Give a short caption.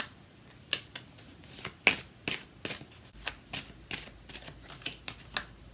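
Tarot cards being shuffled by hand and dealt out into a spread.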